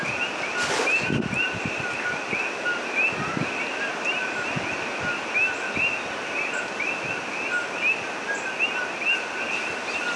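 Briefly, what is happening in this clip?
Outdoor ambience: continuous rapid chirping at two steady pitches over an even hiss.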